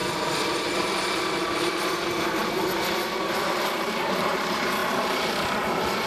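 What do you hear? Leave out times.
MD Explorer air ambulance helicopter, a twin-turbine NOTAR type with no tail rotor, flying low overhead. Its rotor and engines make a loud, steady drone.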